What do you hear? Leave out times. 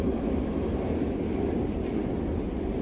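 Moscow metro train pulling away, heard from inside the car.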